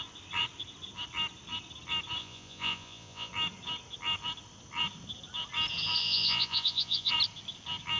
Sound effects > Animals
Wetland - Evening Pond at Hawk's Point Golf Course; Includes American Green Tree Frog, American Bullfrog, and Various Birds
Evening at Hawk's Point Golf Course at the pond where the calls of American green tree frog, American bullfrog, Canada goose, red-winged blackbird, and northern mockingbird are heard.
tree-frog, red-winged-blackbird